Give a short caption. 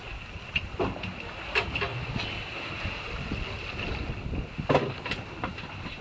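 Steady hum aboard a party fishing boat, with a constant high whine and wind on the microphone. A few short clicks and knocks are scattered through it.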